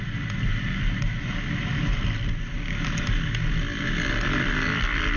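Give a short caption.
Motocross bike engine running hard and revving up and down over rough ground, with heavy rumble and wind buffeting.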